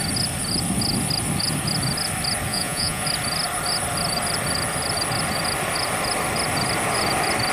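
A John Deere combine harvester and a tracked tractor with a grain cart running in a soybean field, heard as a steady low machinery rumble. Over it a high, regular chirping pulses about four times a second.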